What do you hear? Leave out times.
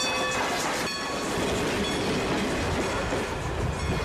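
Strasburg Rail Road Engine 90, a steam locomotive, sounding three long blasts on its steam whistle, the third the longest.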